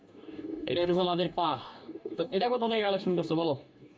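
A man's voice in two short stretches, with pigeons cooing in the loft behind.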